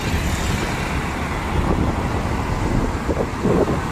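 Riding a two-wheeler through city traffic: its engine running steadily under road and traffic noise.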